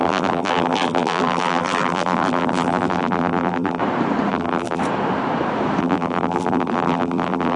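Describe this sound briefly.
Steady engine and traffic noise.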